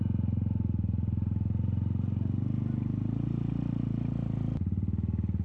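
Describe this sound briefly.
Suzuki Thunder 250 motorcycle engine running under way, its pitch stepping up and down with throttle and gear changes.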